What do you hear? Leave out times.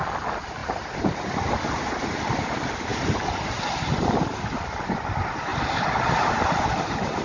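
Stormy sea surf breaking in repeated surges onto a pebble beach and washing back over the stones. Wind buffets the phone's microphone.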